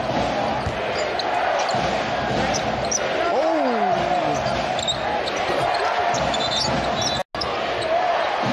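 Arena crowd murmur with a basketball dribbled on a hardwood court and sneakers squeaking. A voice calls out briefly about three and a half seconds in. The sound cuts out for an instant just before eight seconds.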